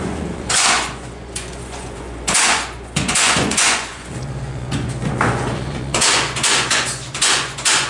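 Staple gun driving staples through insulation netting into wooden wall studs: about ten sharp shots at uneven intervals, several in quick succession.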